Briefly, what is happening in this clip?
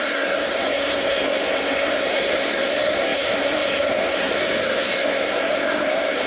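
Handheld heat gun switched on with a click and blowing steadily, a low motor hum under the rush of air.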